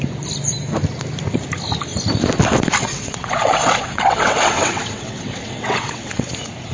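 Muddy water splashing and sloshing as a bamboo fish trap is lifted out of a flooded paddy field and carried off, with a few sharp knocks about two and a half seconds in.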